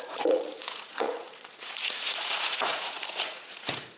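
Bubble wrap crinkling and rustling as a wrapped package is handled and pulled out of a cardboard box. The crackles come in irregular sharp clicks with a few short squeaks, louder in the first half and dying down near the end.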